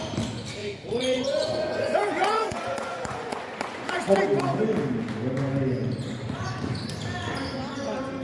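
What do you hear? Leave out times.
Basketball game in a gym: a ball dribbling and sneakers squeaking on the hardwood under players' and spectators' voices.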